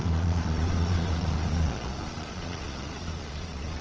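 Low rumble of road traffic going by, louder in the first two seconds and then fading off.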